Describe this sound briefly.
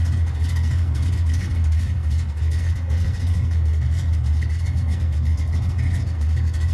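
A car engine idling steadily: a deep, even rumble that does not rise or fall.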